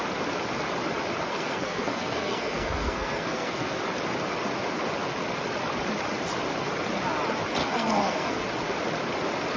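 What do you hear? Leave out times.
Mountain creek water running steadily over rocks into a pool: an even, unbroken rushing.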